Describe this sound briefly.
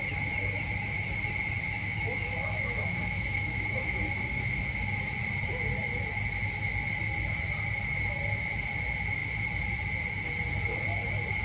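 Steady chorus of insects, several trilling at once at different pitches, the highest ones finely pulsing, with a low steady rumble underneath.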